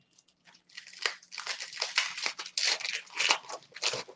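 Foil wrapper of a pack of hockey trading cards being torn open and crinkled by hand: a dense run of crackling that starts about half a second in and stops shortly before the end.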